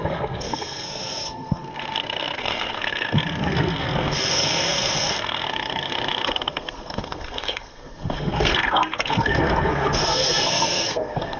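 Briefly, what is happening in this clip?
Scuba diver breathing underwater through a regulator.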